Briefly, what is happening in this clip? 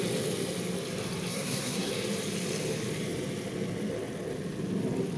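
Unniyappam batter sizzling as it is poured into hot oil in the cups of an appam pan, a steady frying hiss.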